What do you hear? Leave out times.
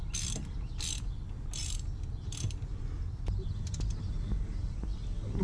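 Hand ratchet wrench turning a bolt on a brake caliper.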